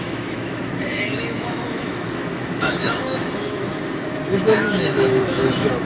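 Steady road noise inside a moving car's cabin: tyres running on a wet road, with the engine under way at speed.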